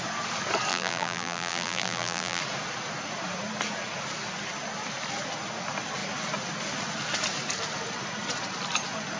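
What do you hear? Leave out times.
A faint, steady, high-pitched insect trill, typical of crickets in forest undergrowth, with a few faint scattered rustles and ticks.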